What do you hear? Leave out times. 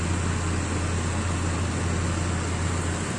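Chinese Model 2608 kerosene stove burning with a steady low rumble, its burner lit and glowing.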